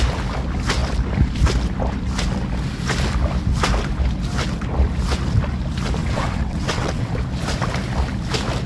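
Dry reeds and grass rustling and crackling as someone pushes into them and crouches, in irregular short crackles, over a low rumble of wind on the microphone.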